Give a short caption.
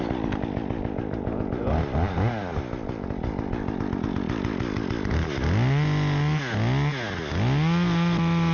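Top-handle chainsaw cutting into a eucalyptus (swamp gum) trunk.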